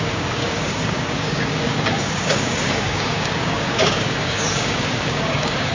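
Steady outdoor background hiss with two short sharp clicks about a second and a half apart, and a faint high chirp.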